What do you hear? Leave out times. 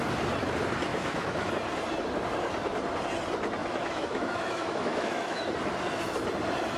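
Intermodal freight train's container and trailer cars rolling past at speed: a steady rumble of steel wheels on rail with a continuous clickety-clack over the rail joints and a steady whine from the wheels.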